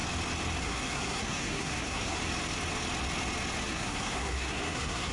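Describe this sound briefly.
A 1994 5,000-gallon jet fuel truck's engine idling steadily.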